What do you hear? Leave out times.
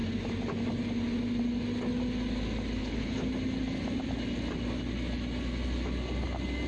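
A car driving on a wet road in heavy rain, heard from inside the cabin: a steady rush of tyres and rain.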